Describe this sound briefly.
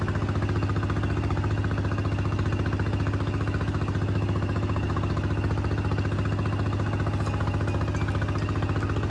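A small fishing boat's engine running steadily while underway, a constant low hum that does not change in speed, over a steady rush of water and wind.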